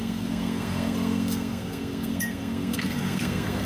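Steady low engine hum with a few light clicks of plastic cups and lids being handled in the middle.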